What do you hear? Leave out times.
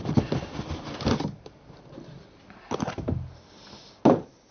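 Cardboard box being opened and handled.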